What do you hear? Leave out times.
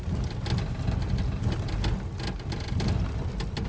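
Quad ATV and pickup truck engines revving in the snow, pitch rising and falling.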